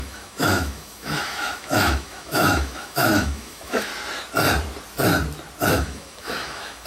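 Rhythmic breathing: short, breathy gasps repeating evenly, about three every two seconds.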